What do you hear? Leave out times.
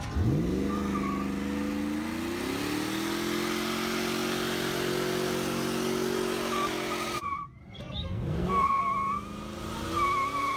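Pickup truck doing a burnout.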